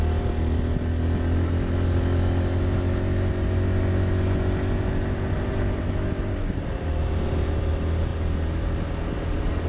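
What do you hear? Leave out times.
Small motorbike engine running steadily while riding, heard over wind and road noise.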